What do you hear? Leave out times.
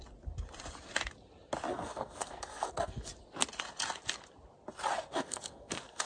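Plastic scoop scraping and scooping through loose red dirt in a string of short, irregular scrapes and pours, as a detected gold target that is out of the hole is sought in the dug soil.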